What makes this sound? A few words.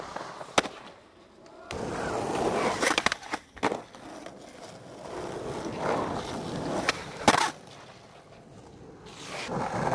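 skateboard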